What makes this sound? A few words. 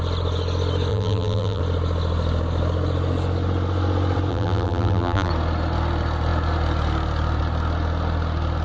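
tractor engine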